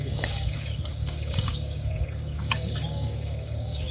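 Insects shrilling in one continuous high-pitched trill over a steady low rumble, with a few faint clicks.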